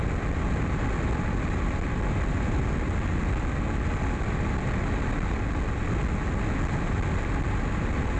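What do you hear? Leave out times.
High-wing single-engine light airplane's piston engine and propeller running steadily at cruise, with heavy wind rush, heard from a camera mounted on the outside of the airframe. The sound stays even throughout, with a faint steady hum above the low drone.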